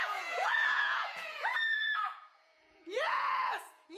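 Excited high-pitched screaming and yelling at a goal being scored. There is a short lull about two and a half seconds in, then more loud cries.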